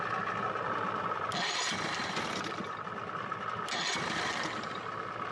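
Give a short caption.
Two-stroke Johnson/Evinrude outboard motor running steadily.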